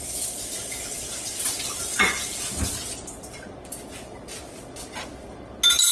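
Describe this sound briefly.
Metal kitchen utensils clinking and knocking against cookware.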